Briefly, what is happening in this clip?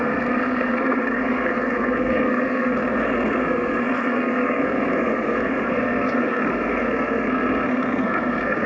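Steady drone of riding noise on a bicycle-mounted camera: wind and tyre noise on the microphone, with a few fixed tones humming through it and no change in level.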